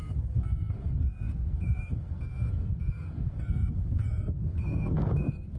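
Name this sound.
variometer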